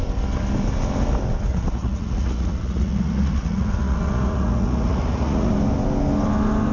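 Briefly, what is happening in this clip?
A vehicle's engine running.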